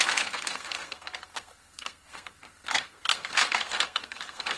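Paper and packaging rustling and crinkling in irregular bursts as a gift is handled and unwrapped, loudest at the start and again about three seconds in.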